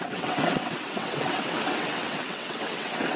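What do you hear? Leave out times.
Snow hissing and scraping under a rider sliding fast downhill, with wind rushing over the microphone.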